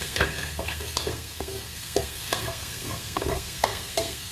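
Chicken pieces sizzling as they sauté with garlic and onion in an aluminium wok, stirred with a metal spoon that scrapes and clinks against the pan several times a second, unevenly.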